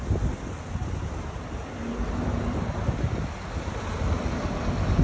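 Wind buffeting the phone's microphone in uneven gusts, over the steady noise of city street traffic.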